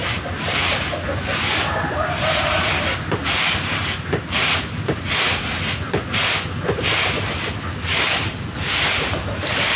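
Unhusked rice grain poured from a raised bucket in front of an electric fan to winnow it, falling in a hissing stream that swells and fades about once a second, with a few light clicks.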